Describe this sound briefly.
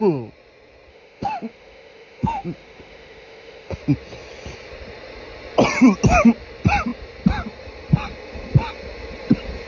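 A man coughing loudly in repeated fits.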